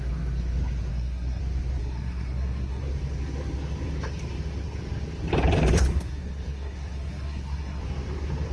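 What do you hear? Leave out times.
Steady low engine and road rumble heard from inside a moving car.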